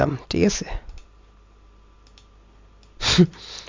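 A few faint clicks of a computer mouse and keyboard. A man's voice trails off at the start, and a short breathy burst comes near the end.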